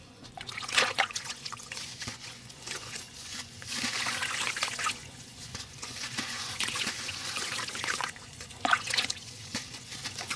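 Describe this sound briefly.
Balls of sand-cement crumbled by hand over a metal pan of water: gritty crackling and crunching as the lumps break, with sand trickling and splashing into the water. It comes in bouts with two short pauses.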